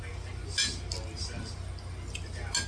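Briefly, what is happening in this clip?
Metal fork clinking against a ceramic plate while eating.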